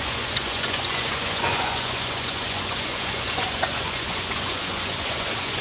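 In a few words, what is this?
stream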